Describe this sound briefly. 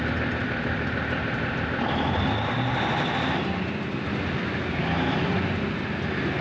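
Diesel engine of a 500 kVA Powercity generator set running up from idle at about 840 RPM to its rated 1800 RPM, with a few rising swells in speed before it settles into a steady drone. It reaches a steady 230 V output after its crankshaft oil seal was replaced.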